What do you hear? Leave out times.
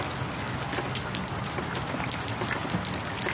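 Steady rain falling, made up of many small drop ticks over a constant hiss, with no change in level.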